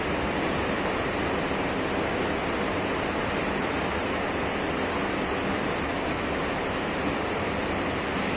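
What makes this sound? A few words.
noise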